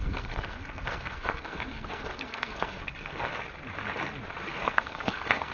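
A group of people walking on gravel: many crunching footsteps with indistinct chatter from several voices.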